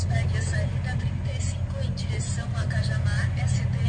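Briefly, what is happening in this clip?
Truck's diesel engine running at road speed, heard from inside the cab.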